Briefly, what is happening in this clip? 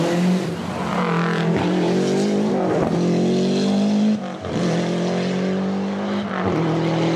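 Rally cars driven hard one after another, engines revving up and falling back through gear changes, with sharp exhaust pops and backfire bangs between the revs.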